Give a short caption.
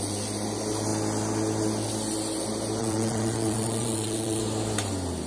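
Bosch ARM 34 corded electric rotary lawn mower running steadily with its freshly replaced motor bearing, a smooth, even hum.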